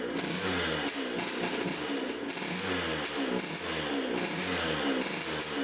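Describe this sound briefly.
1977 Suzuki RM125's single-cylinder two-stroke engine running at a low idle.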